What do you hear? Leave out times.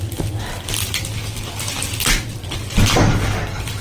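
Clear plastic wrapping around a bundle of comic books being cut with scissors, torn and peeled off, crinkling and crackling irregularly.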